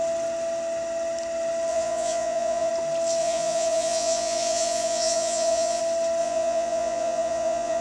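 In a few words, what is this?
pottery wheel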